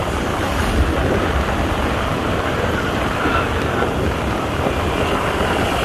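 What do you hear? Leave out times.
Steady road and traffic noise with wind rush, heard while riding on a moving motorbike through city streets.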